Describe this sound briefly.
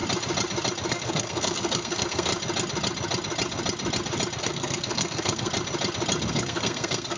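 Small engine of a motorized outrigger boat idling steadily, a fast, even putter.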